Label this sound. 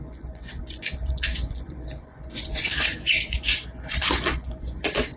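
plastic wrapper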